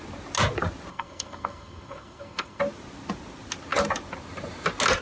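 Irregular light plastic clicks and taps from the MD drive unit being pulled and wiggled in a Victor Clavia RC-G15MD boombox's chassis, with a louder knock about half a second in and another near the end. The unit is stuck and won't come free.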